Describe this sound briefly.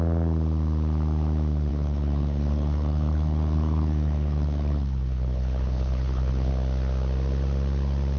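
A Cessna 170B's six-cylinder engine and propeller running as the ski-equipped plane taxis on snow.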